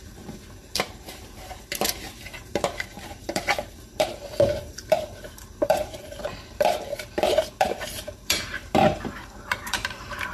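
Wire whisk clinking against the sides of a glass bowl, about one or two knocks a second, each with a short ring, as gelatin is stirred into thickening lemon custard over a double boiler.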